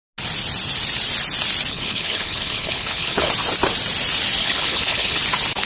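Steady hissing sizzle of frying food, with two faint short clicks a little past the middle.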